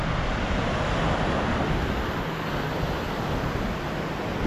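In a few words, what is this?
ocean waves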